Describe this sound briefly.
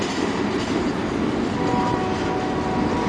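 Empty double-stack well cars of a freight train rolling past, their steel wheels running on the rails with a steady, loud rattle.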